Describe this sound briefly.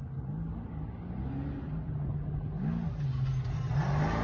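Off-road desert race truck's engine approaching and passing close, revving up and down over and over as it climbs a dirt trail.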